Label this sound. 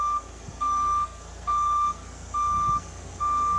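forklift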